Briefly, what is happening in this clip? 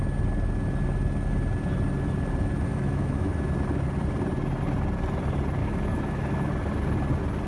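Helicopter in flight heard from inside its cabin with the door open: loud, steady rotor and engine noise with a thin steady whine above it.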